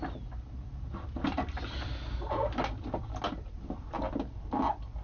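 A screwdriver working at the screws of a Tomy Omnibot 5402's plastic back panel, with scattered light clicks and knocks of metal on plastic.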